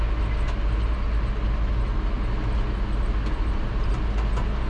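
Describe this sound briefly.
Steady engine and road rumble of a moving vehicle heard from inside the cab, heavy in the low end, with a few faint clicks.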